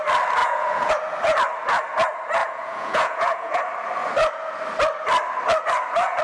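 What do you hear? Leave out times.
Dogs barking and yipping during rough play.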